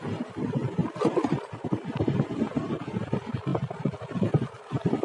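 Wind buffeting the microphone while riding: a rough, uneven low rumble that surges and drops irregularly, with no steady engine tone standing out.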